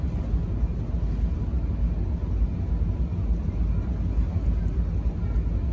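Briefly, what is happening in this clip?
Steady low rumble of a harbour ferry under way, its engine running, with wind on the microphone.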